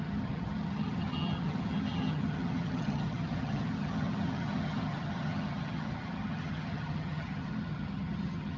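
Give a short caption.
Motorcycles and cars passing on the highway below, a steady engine and traffic rumble, with a few short horn toots.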